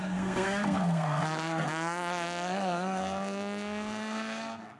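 Citroën Saxo rally car engine under hard throttle. Its pitch dips briefly twice as the driver lifts or shifts, then climbs steadily as the car accelerates away. The sound cuts off abruptly near the end.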